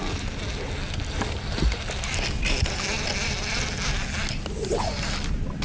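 Baitcasting fishing reel cranked steadily as line is retrieved, a continuous buzzing whir over a low hum, with a couple of faint knocks.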